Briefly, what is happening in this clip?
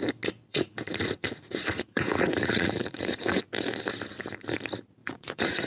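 Close-miked eating sounds: chewing in dense runs of irregular crackly clicks, broken by several short pauses.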